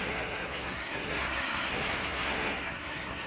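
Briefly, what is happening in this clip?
Water rushing and splashing along the bow of a Tayana 55 sailboat under way, with wind on the microphone and a steady low hum underneath.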